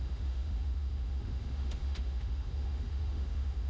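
Steady deep rumble inside a Boeing 737-300's cockpit as the airliner rolls along the runway after landing, with two short sharp clicks about two seconds in.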